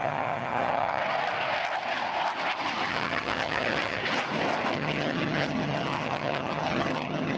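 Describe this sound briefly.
Hawker Hunter jet with a Rolls-Royce Avon turbojet flying a display overhead. Its jet noise is loud and unbroken, and the tone slowly sweeps up and down as the aircraft moves across the sky.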